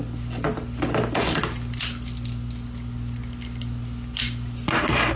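Scattered light clicks and taps from hands handling a cordless drill and a baitcaster reel while fishing line is put onto the drill bit, in two clusters about half a second in and about four and a half seconds in. A steady low hum runs underneath.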